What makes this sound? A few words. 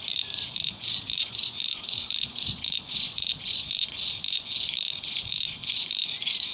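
frog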